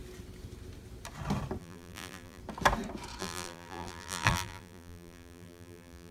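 Light handling noise: three soft knocks with some rustling between them, over a faint steady hum.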